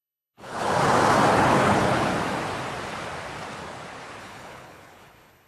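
A single wave breaking and washing up as a rush of surf. It starts abruptly a little under half a second in, is loudest soon after, and fades away over about five seconds.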